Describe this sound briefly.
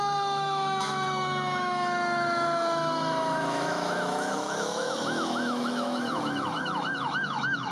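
Fire truck sirens over the rumble of the engines: a siren falling in pitch as it winds down.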